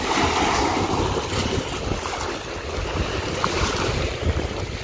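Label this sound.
ocean waves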